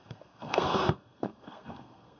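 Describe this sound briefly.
Handling noise from the recording camera being moved.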